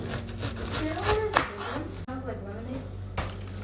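Plastic knife cutting the crown off a whole pineapple on a cutting board, a few sharp cutting sounds, with voices talking in the background.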